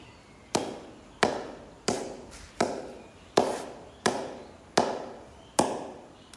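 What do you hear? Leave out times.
Red leather cricket ball bounced repeatedly on the face of an English willow cricket bat.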